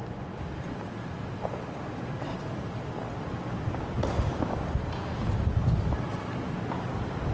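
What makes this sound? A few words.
footsteps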